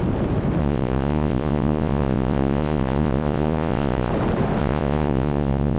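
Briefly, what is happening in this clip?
Steady wind roar buffeting a microphone mounted on the outside of a Hyundai i30 N at the front wheel, mixed with tyre and road noise as the car drives at speed on a race track.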